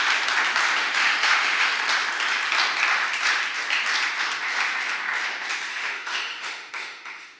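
Audience applauding, a dense patter of many hands clapping that thins out and dies away over the last two seconds or so.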